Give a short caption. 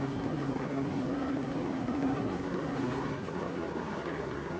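Helicopter running, heard close up from a camera mounted on its open-door frame: steady engine and rotor noise with a low hum.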